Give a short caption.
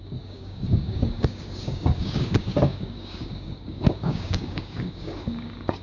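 Bed sheet rustling, with irregular soft thumps and scuffs as a long-haired cat pounces and scrambles on it while the sheet is moved.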